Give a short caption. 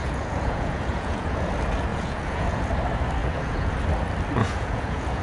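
Steady rumble and water wash of a sailboat under way, heard from its stern.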